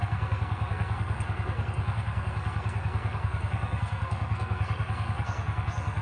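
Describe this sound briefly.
A small engine running steadily at constant speed, a low even hum whose pitch does not change.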